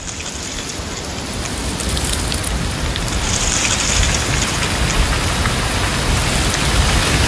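Steady rain falling, an even hiss with faint scattered drop ticks, fading up from silence and growing louder.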